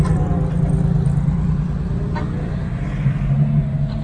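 Unimog truck's engine running with a low rumble, fading steadily as it goes.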